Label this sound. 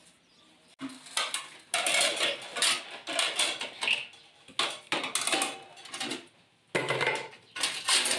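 cookware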